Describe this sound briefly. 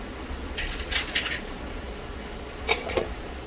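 Aluminium extrusion frame pieces and sheet panels being handled and slotted together: scattered clicks, knocks and light metallic clinks.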